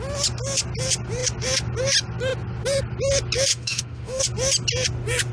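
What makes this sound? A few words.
weasel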